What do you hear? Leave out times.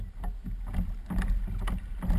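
Water rushing, splashing and gurgling over a kayak-mounted camera as it goes under the water.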